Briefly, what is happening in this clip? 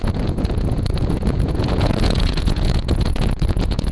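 A Hallett 270 boat's 500 hp engine running steadily at speed on a 26-pitch propeller, loud and constant, with wind buffeting the microphone.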